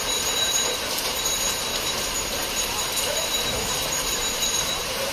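Steady rain falling: a continuous, even hiss with no breaks.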